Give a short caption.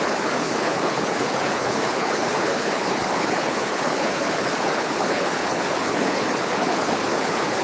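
River water running steadily over riffles: an even, unbroken rush of flowing water.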